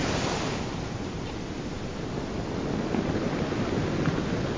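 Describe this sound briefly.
Rough sea surf breaking against a rocky shore, with wind buffeting the microphone.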